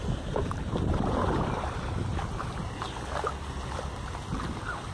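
Wind buffeting the phone's microphone, a steady low rumble, with a few faint short ticks.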